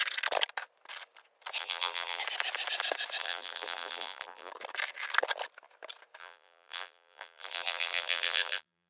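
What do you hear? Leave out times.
Handheld balloon pump being worked to inflate a latex balloon: a rushing hiss of air in several long stretches with short gaps between.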